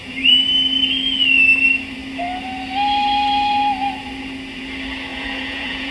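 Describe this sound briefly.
Sound unit of an LGB garden-scale steam locomotive.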